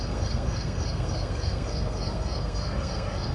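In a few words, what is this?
outdoor ambience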